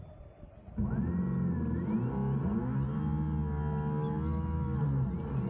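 RC scale model boat's drive motor heard from on board, coming in suddenly about a second in as the throttle opens: a pitched hum that rises, holds steady for a few seconds, then falls away as the throttle is eased near the end.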